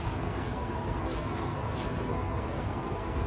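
Interior noise of a metro train car in motion: a steady low rumble with a faint constant whine, and a few brief hisses in the first half.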